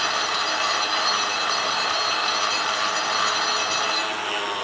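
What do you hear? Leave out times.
A few light knocks.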